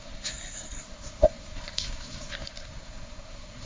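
Urine trickling and splattering onto dry grass and dirt from a female urination device, with a low rumble of wind on the microphone.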